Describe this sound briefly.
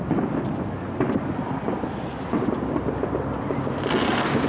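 Fireworks going off in a continuous rumble of overlapping bangs and crackling.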